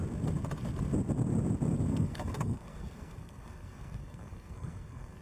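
Wind buffeting and tyre rumble on tarmac from a camera mounted low on a moving recumbent trike. A few sharp clicks come just before the noise drops to a quieter rumble about halfway through.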